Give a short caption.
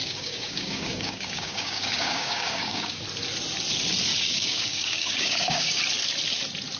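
Water from a hose splashing onto a car tyre and wheel arch, rinsing off soap suds.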